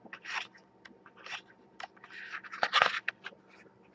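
Glossy photo-book pages being turned by hand: a string of short paper swishes and flicks, the loudest about three seconds in.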